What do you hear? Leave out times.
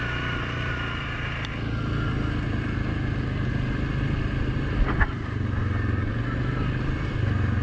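Suzuki King Quad 750 ATV's single-cylinder engine running steadily as the quad rides over a dirt trail. A wavering high whine sits over the engine for much of the time, and a few sharp knocks and rattles come from bumps.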